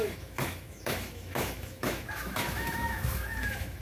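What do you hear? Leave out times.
A blade chopping at the stalk of a coconut bunch at the top of a coconut palm.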